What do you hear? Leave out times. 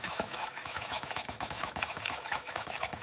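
Egg, sugar and oil being beaten by hand in a stainless steel bowl: the utensil clicks rapidly and evenly against the metal.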